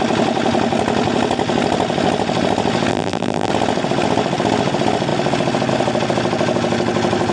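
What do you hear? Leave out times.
Old Petter diesel engine running steadily, with a rapid, even firing beat.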